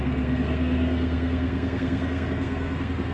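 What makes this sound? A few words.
diesel engine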